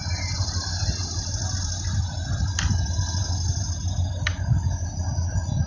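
Steady high-pitched insect buzz over a constant low rumble, with two sharp clicks about two and a half and four seconds in.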